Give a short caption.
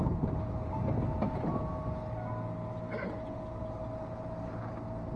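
Interior noise of a crowded electric commuter train on the move.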